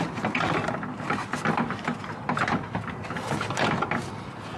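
Plastic radiator fan shroud scraping and knocking against the radiator and engine parts as it is worked down into place by hand, with one sharper knock near the end.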